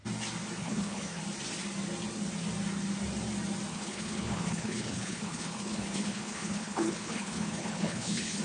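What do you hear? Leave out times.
Shower water running steadily, spraying onto a shampooed cat and the tiled floor as the lather is rinsed off.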